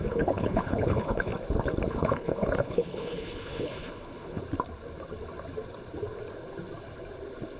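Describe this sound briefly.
Scuba divers breathing underwater through demand regulators.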